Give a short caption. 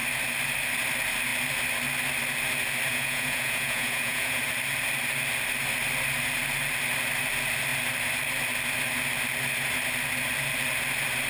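Small floatplane's engine and propeller droning steadily in level cruising flight, with a rush of air over the airframe.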